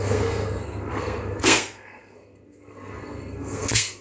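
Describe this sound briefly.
Army Armament R614 (TTI Pit Viper replica) gas blowback airsoft pistol firing single shots, six sharp reports at uneven intervals: three in quick succession.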